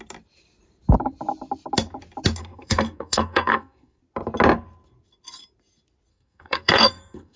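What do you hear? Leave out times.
Metal hand tools and parts of a rusty adjustable wrench being handled on a workbench: scattered clinks, knocks and short rubbing scrapes, some in quick clusters, with silent gaps between them.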